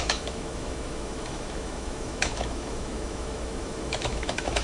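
Sparse computer keyboard keystrokes: a few quick clicks at the start, a single one about halfway, and a small cluster near the end, as a bone layer name is typed in.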